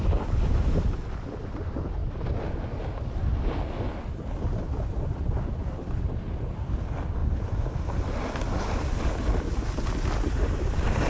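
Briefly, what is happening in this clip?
Wind buffeting an action-camera microphone and the rush of skis and a snowboard sliding over groomed snow while moving downhill.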